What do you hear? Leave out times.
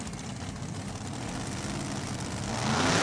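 Two Top Dragster race cars running at the starting line with a steady rumble.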